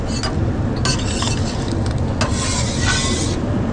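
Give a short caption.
Breakfast cooking: metal utensils clinking and scraping against pans and dishes while food sizzles, over a steady low hum.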